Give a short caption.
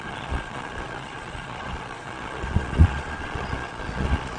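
A vehicle engine idling faintly as a low steady hum.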